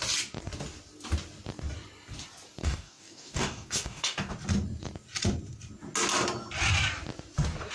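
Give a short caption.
Handling noises as wet cat food is dished out: scattered clicks and knocks of a fork, a food sachet and a plastic bowl, with several loud, short scraping bursts.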